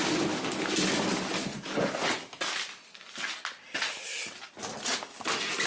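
Irregular knocks, scrapes and rustling as a push lawnmower is manoeuvred across a concrete floor among clutter.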